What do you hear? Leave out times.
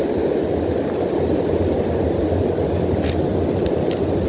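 Steady low rumble of wind buffeting a phone's microphone, with a few faint clicks of shells being picked up from the sand.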